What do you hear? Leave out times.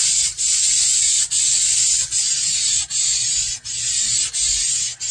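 Aerosol can of Dupli-Color vinyl and fabric paint spraying in repeated short bursts of hiss.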